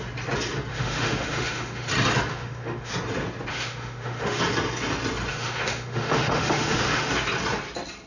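Refrigerator ice dispenser running: a steady motor hum with ice cubes clattering out, which stops about eight seconds in.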